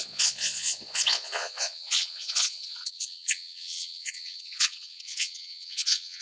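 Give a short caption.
Eating sounds: scattered short clicks and crunches of someone chewing and picking at cooked bullfrog, over a steady high chirring of insects.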